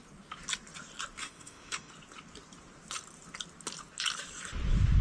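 Someone chewing food close to the microphone, a string of short sharp crunches. About four and a half seconds in, a loud low rumble abruptly takes over.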